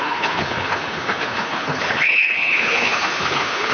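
A referee's whistle blows one steady, high blast a little after two seconds in, lasting about a second, over the noise of the arena. Before that, a lower steady tone fades out about a second in.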